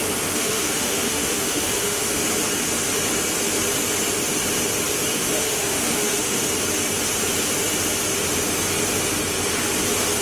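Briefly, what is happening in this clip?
Heidelberg Speedmaster SM 102 two-unit sheetfed offset printing press running: a loud, steady mechanical hum and hiss that does not change.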